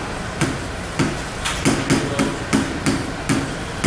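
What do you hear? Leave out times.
Stylus tapping and clicking on the glass of an interactive touchscreen display while writing by hand: a run of about fifteen irregular light taps.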